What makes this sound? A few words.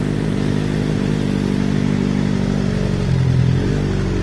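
motorcycle engine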